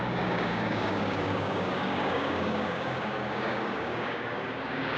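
A formation of Tu-95 strategic bombers passing overhead, their contra-rotating turboprop engines giving a loud, steady drone with a low propeller hum.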